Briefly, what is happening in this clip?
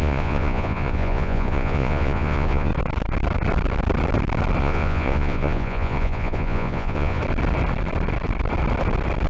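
Loud, steady road and wind noise from a moving car, heavy in the low rumble, with wind buffeting the microphone.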